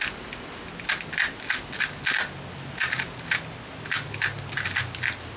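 Sharp plastic clacks of a Valk 2 M magnetic 2x2 speed cube's layers being turned quickly through an algorithm, in short rapid clusters of clicks, with a soft low thump near the end.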